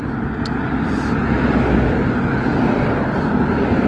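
A car driving past on the road, its tyre and engine noise swelling to a peak through the middle and easing off near the end.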